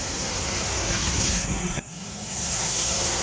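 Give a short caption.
Quadcopter's brushless outrunner motors (T-Motor MT4006) and propellers running in flight, a steady buzz that wavers in pitch as the throttle is adjusted to hold a hover. Wind noise on the microphone runs underneath, and the sound breaks off sharply several times where the shots change.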